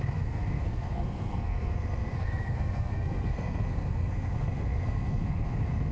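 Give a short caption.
2016 Honda CB500XA motorcycle's parallel-twin engine running at a steady cruising speed, under a heavy, constant rumble of wind and tyres on a gravel road. A thin whine that wavers slightly in pitch rides on top.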